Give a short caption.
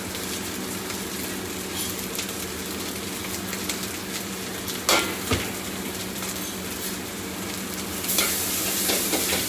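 Food sizzling as it is stir-fried in a wok over a gas wok burner, the metal ladle scraping and stirring in the pan, with a few sharp clanks of ladle on wok. A steady low hum runs underneath.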